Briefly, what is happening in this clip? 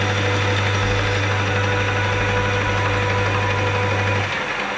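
Metal lathe starting up and running with a steady hum as a boring bar takes a light finishing cut of about 0.1 mm inside a brass bush.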